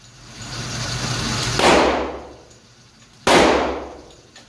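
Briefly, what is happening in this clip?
Glock 40 long-slide 10mm pistol firing four shots.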